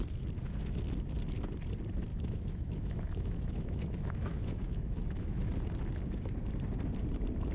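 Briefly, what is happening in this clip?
Mountain bike riding down a rough dirt trail, heard from a camera on the bike: a steady low rumble of wind buffeting the microphone and tyres running over dirt and stones, with scattered clacks and rattles as the bike jolts over bumps.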